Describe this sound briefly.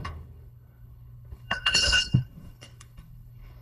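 Metal tools knocking and clattering against the truck's front suspension, one clatter ringing briefly.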